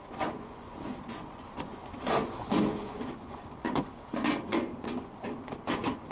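Metal stovepipe being set onto the flue collar of a portable hot-tent stove: a series of metal clanks and scrapes. The loudest clank, about two and a half seconds in, rings briefly, and several quicker knocks follow as the pipe is twisted into place, with a short thin metal squeak near the end.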